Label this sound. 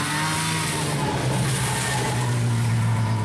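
snowmobile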